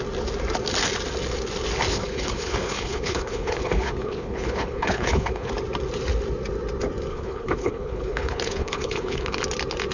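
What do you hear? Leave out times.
Plastic packaging of an instant udon noodle bowl being torn open and crinkled as it is unwrapped and its packets handled.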